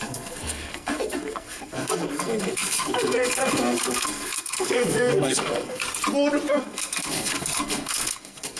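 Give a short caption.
Rapid clicking and rattling of restraint-chair straps and buckles being pulled tight and fastened by several hands.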